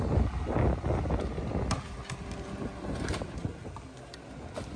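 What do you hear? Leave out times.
Mack MR rear-loader garbage truck's diesel engine running, with scattered clanks and knocks.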